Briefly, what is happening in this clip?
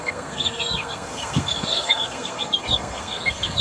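Flock of young chickens peeping and chirping: many short, high calls overlapping one after another.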